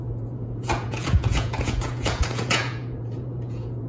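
Tarot cards being shuffled and handled: a run of quick flicks between about one and three seconds in, over a steady low hum.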